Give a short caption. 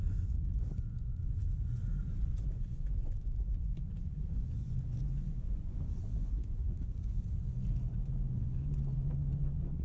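Stage-1-tuned BMW's engine and exhaust droning at low speed, heard from inside the cabin.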